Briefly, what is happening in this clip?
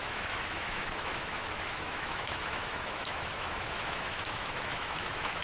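Heavy rain falling steadily: a dense, even hiss of rain with many scattered sharp drop ticks.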